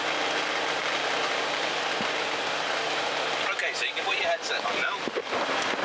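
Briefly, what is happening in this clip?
Light aircraft's propeller engine running on the ground, heard from outside at the wing strut with heavy wind rush from the propeller wash on the microphone.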